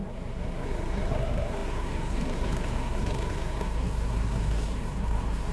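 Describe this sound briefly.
Engine of a Chinese EGN EG360 tracked mini skid steer running steadily while it works.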